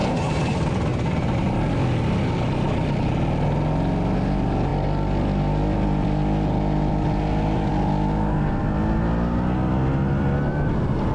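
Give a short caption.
Two-stroke Vespa PX scooter engine running under way, with wind and road noise. Its pitch climbs as the scooter picks up speed.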